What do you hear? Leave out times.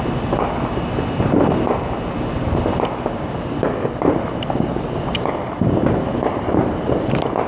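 Fireworks going off far away.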